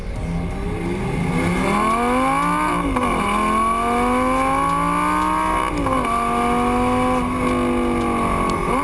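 Lamborghini Gallardo LP550-2's stock-exhaust 5.2-litre V10 accelerating through the gears: the revs climb, drop at a gear change about three seconds in, climb again to another change about six seconds in, then hold fairly level before another change near the end.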